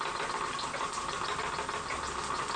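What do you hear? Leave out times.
Castle Products Model B toy steam engine running slowly, its flywheel turning with continuous ticking over a steady hiss. The owner puts the slow running down to lack of steam pressure, with the loose safety valve venting steam.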